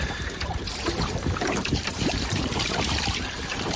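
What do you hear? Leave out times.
Water sloshing and lapping around a landing net holding a big pike at the side of a boat.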